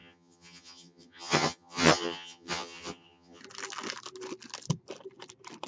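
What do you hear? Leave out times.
Foil wrapper of a Bowman Chrome baseball card pack being crinkled and torn open by hand, with the cards slid out.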